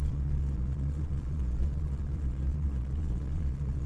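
Steady low rumble of a car driving along a road, engine and tyre noise heard from inside the car.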